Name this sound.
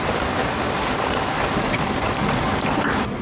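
eating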